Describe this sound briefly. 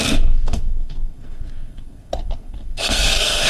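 Power screwdriver running in three bursts, driving screws into the soldering station's aluminium enclosure.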